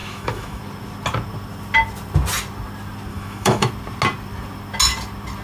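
A serving utensil knocks and clinks against a glass baking dish as cooked biryani rice is spooned into it: a series of separate sharp knocks, some ringing briefly, the loudest in the second half.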